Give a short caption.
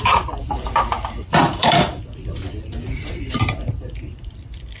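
A metal fork clinking, knocking and scraping against a ceramic bowl while poached eggs are separated in it: a run of irregular sharp clinks.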